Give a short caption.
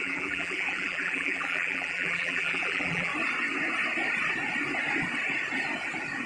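Heavy downpour of rain falling steadily, a dense, even hiss of rain on the street and roofs.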